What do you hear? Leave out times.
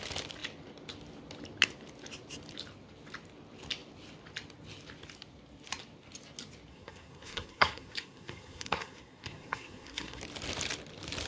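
Close-up eating sounds: chewing, with scattered light clicks and scrapes of a plastic spoon and chopsticks in a takeout bowl of sticky rice cake.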